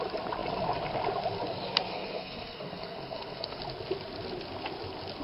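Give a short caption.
Scuba diver's regulator exhaust bubbles heard underwater through the camera housing: three bubbling bursts as the diver breathes out, with a low watery hiss and a few faint ticks between them.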